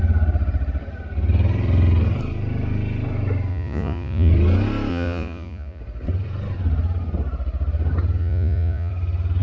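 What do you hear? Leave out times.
Kawasaki Versys X300's parallel-twin engine running at low revs, its note swelling and dropping with repeated throttle blips as the motorcycle creeps over landslide rubble. A few sharp knocks come from the bike on the rocks.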